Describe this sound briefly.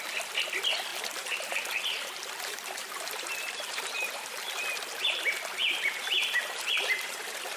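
Steady sound of running water, like a flowing stream, with small birds chirping in short bursts of quick notes now and then.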